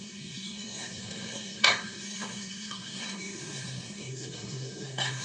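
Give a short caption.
Chicken, onion and tomato sizzling in a stainless steel pot while a wooden spatula stirs and scrapes through them, over a steady low hum.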